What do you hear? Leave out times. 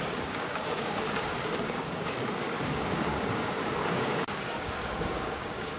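Ocean surf: small waves breaking and washing up the shore.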